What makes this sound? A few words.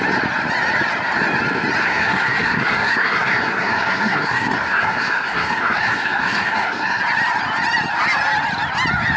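snow goose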